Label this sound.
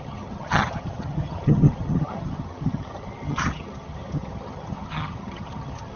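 horse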